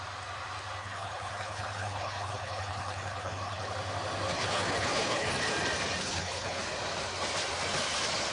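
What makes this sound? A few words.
train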